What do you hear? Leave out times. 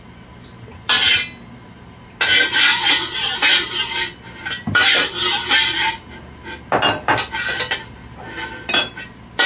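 Metal spatula scraping and clinking against a black wok, spreading cooking oil around the pan before stir-frying.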